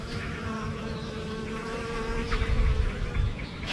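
Honeybees foraging on flowering white clover, their wingbeats making a steady buzzing hum, with a low rumble underneath.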